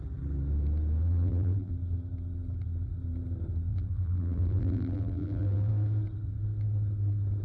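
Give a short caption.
Four-cylinder race car engine heard from inside the cockpit, running hard and revving up and easing off again and again with the throttle as the car laps a dirt oval.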